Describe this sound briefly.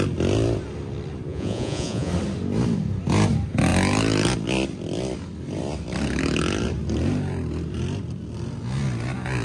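Racing ATV engines revving hard under load on a hill climb, their pitch rising and falling again and again as quads pass, with scattered sharp clacks.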